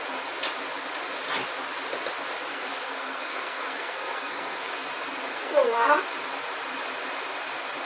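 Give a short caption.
A steady hiss of background noise, loud enough to be called "muito barulho".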